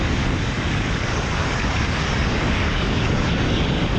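Steady rush of breaking-wave whitewater churning around a surfboard, heavy with wind and water rumble on the GoPro's microphone.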